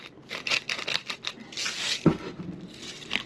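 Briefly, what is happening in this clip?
Hand-twisted pepper grinder grinding peppercorns over food: rapid gritty clicking crunches in repeated bursts, one per twist, with short pauses between them.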